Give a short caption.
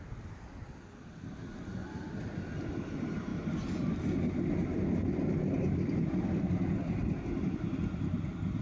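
A tram passing by.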